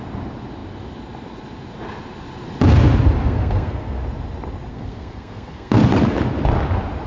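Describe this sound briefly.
Aerial firework shells bursting overhead.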